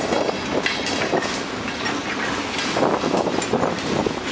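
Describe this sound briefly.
CSX covered hopper cars rolling past on the rails: steel wheels clattering and rumbling over the track.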